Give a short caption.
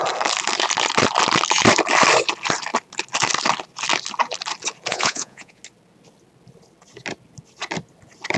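A Panini Prestige football card foil pack being torn open.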